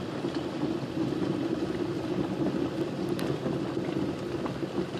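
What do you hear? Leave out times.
Silver Crest glass electric kettle at a rolling boil, a steady bubbling rumble.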